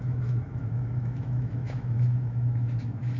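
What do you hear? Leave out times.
A crumpled foil ball being batted by kittens, crinkling and skittering across a tiled floor in scattered light clicks and rustles.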